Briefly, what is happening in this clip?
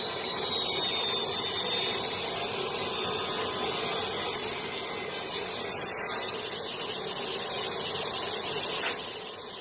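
Table saw running and ripping wooden boards.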